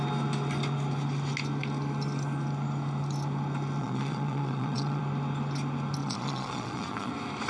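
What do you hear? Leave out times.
Steady drone of the International Space Station's cabin ventilation fans and equipment.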